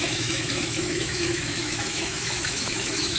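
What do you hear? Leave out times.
Steady bubbling and gurgling of water from an aerator's air stone in a shallow concrete hatching tank.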